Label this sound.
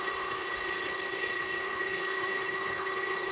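parking lift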